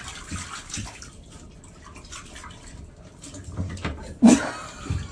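Dog lapping water from a toilet bowl with its head down in the bowl: a run of small, irregular wet laps and splashes, with a briefly louder sound about four and a half seconds in.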